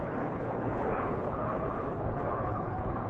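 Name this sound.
jet airliner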